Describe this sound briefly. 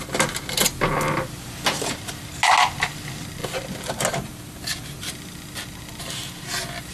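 Light scattered clicks and knocks of handling.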